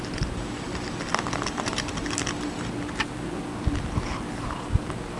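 Cat rubbing his face against the bristles of a round hairbrush, making scattered small scratchy clicks and rustles, busiest a second or two in.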